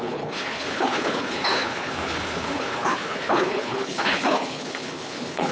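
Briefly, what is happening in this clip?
Beaten egg and vegetables frying in hot oil in a steel wok over a gas burner, with a metal ladle clanking and scraping against the wok.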